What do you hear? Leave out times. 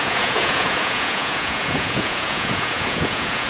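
Steady rush of running swimming-pool water, with a faint steady high whine behind it.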